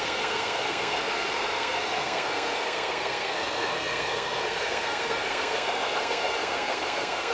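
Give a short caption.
A long rake of open coal wagons rolling past on jointed track: a steady rumble of wheels on rails with clickety-clack, and faint high ringing tones from the wheels.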